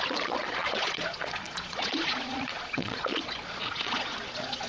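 Canoe paddle dipping and pulling through still creek water, with irregular splashes and drips.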